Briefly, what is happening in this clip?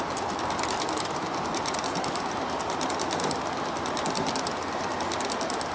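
G scale model freight train rolling past on outdoor track, its wheels clicking rapidly and steadily over the rails.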